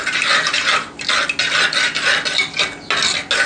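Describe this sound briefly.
A metal spoon stirring a thickening bechamel sauce in a metal saucepan: rapid, irregular clinks and scrapes against the pan's sides and bottom.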